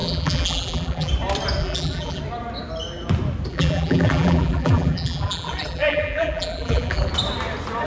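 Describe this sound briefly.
Basketball game sounds in a gym: a ball bouncing on the hardwood court, with voices of players and spectators calling and talking throughout, echoing in the hall.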